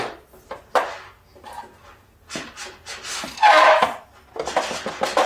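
Thick rubber-jacketed power cord being pulled by hand through a steel machine stand, rubbing and scraping against the metal in short strokes. The loudest rub comes about three and a half seconds in, followed by a quick run of rubs near the end.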